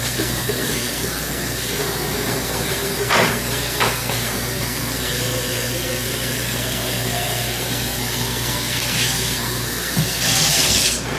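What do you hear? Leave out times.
Kitchen tap running faintly as bottles are filled with tap water, with a few scattered knocks as the bottles are handled. Late on, a faint note rises as a bottle fills up.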